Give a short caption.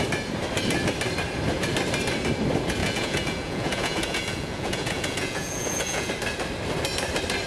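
Freight train wagons (covered hoppers, tank cars and gondolas) rolling past: a steady rumble of the cars with a rapid, rhythmic clickety-clack of the wheels on the rails.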